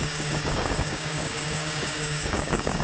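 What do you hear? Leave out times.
Multirotor drone's electric motors and propellers running steadily in flight, a constant hum with a thin high whine, heard from a camera mounted on the drone's frame.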